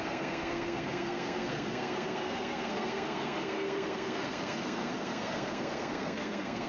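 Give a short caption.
Electric commuter train pulling out of the station: the motor inverter whine holds a steady pitch.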